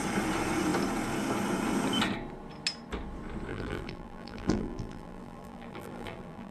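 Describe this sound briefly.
Metal lathe turning a 5-inch aluminium billet, a carbide-insert tool skimming its edge: a steady dense cutting noise over the running machine.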